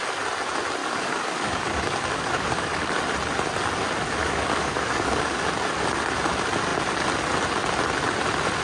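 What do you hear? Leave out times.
Steady rainfall, gradually getting heavier.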